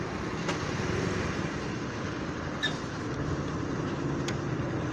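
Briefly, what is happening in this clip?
A vehicle's engine running as it drives along a road, heard from on board, with steady road and wind noise.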